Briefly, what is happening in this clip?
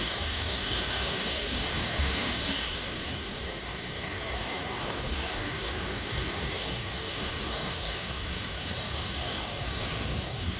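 Two 1875 Baldwin 4-4-0 narrow-gauge steam locomotives, Glenbrook and Eureka & Palisade #4, running past with a steady hiss of steam.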